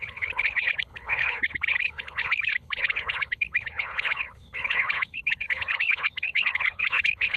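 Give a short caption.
Common quail calling over and over: short bursts of rapid, high notes with brief pauses between them.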